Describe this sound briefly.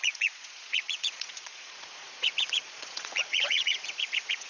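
Half-grown mallard ducklings calling in short bursts of rapid peeping, one burst after another throughout.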